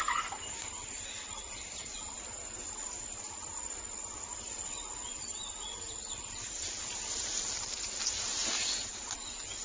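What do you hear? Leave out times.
Steady, high-pitched insect trill from crickets or similar singing insects.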